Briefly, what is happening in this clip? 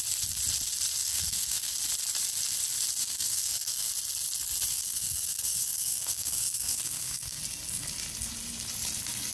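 Ribeye steak sizzling on a very hot ridged cast-iron griddle: a steady frying hiss. Metal tongs scrape the griddle briefly a couple of times as the steak is lifted and turned.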